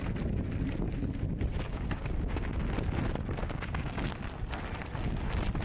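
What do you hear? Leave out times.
Wind buffeting the microphone, a steady low rumble throughout, with indistinct voices of an outdoor crowd.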